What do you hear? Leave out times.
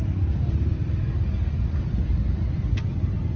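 Street traffic: a steady low rumble of vehicles going by.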